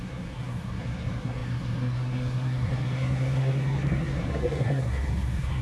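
Tuned Nissan R35 GT-R's twin-turbo V6 with an HKS exhaust, rolling past at low speed with a steady low exhaust drone. It is loudest about three and a half seconds in, as the car passes close.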